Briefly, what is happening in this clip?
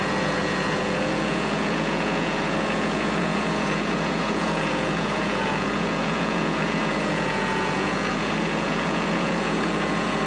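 Kubota L3940 tractor's diesel engine running steadily, with faint whining tones that drift up and down in pitch over it.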